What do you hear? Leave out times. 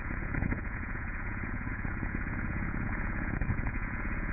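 Toro corded electric string trimmer running steadily as its spinning line shreds a mushroom in the grass.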